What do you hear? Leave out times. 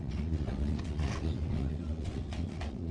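Narrow-gauge railway carriage running along the track, heard from inside: a steady low rumble with scattered clicks of the wheels over the rails.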